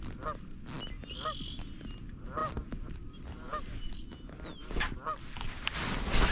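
Geese honking in the distance, one honk about every second. Near the end, a louder rush of water noise as the spinnerbait splashes through the surface on the retrieve.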